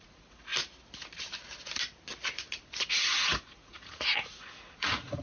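Cardboard eyeshadow-palette packaging being handled: scattered taps and rustles, with a noisy half-second rasp about three seconds in as the palette is taken out of its outer box.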